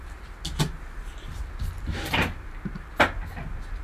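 A few light taps and clicks of rigid plastic trading-card holders being handled and set down on a table.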